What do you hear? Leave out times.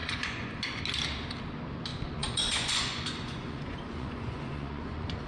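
Metal rope-rescue hardware clicking and clinking as carabiners and a pulley are handled while a 3-to-1 haul system is rigged.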